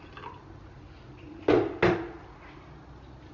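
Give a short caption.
Juice pouring from a plastic juicer pitcher into a drinking glass.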